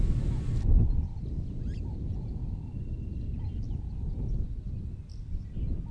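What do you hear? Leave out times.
Outdoor bush ambience.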